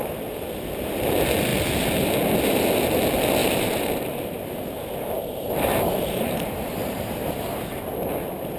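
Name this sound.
wind noise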